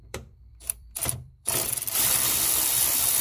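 A few light clicks, then a cordless power screwdriver runs steadily for about two and a half seconds, backing out a 7 mm bolt that holds the door speaker housing.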